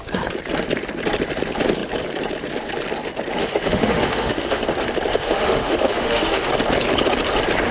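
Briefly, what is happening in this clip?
Mountain bike ride noise on a trail: continuous rattling and rumbling from the bike rolling over rough ground.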